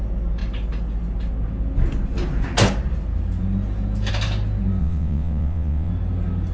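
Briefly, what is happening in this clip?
Container crane machinery heard from inside the operator's cab: a steady low drone from the hoist and trolley drives, whose hum shifts in pitch as the spreader is raised and the trolley travels.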